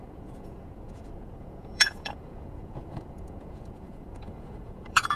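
Small metallic clicks and clinks of brass lighter parts being handled: a sharp click about one and a half seconds in, then a quick cluster of clinks near the end as the lighter insert is lowered into its brass case.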